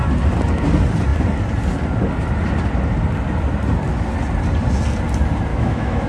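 Keio Line electric commuter train running at speed, heard from inside behind the cab: a steady rumble of wheels on the track with faint steady motor tones above it.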